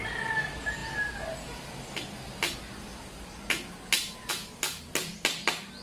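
A rooster crows once at the start, a call of about a second and a half. Then come about nine sharp knocks of a hammer on the bamboo coop frame, coming quicker toward the end.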